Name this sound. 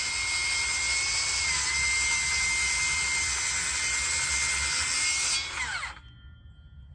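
circular saw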